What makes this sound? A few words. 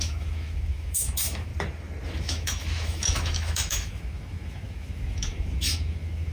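hand handling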